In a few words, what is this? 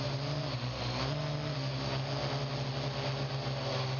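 quadcopter drone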